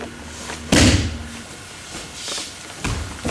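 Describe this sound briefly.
Bodies slamming onto a padded mat as attackers are thrown and take breakfalls.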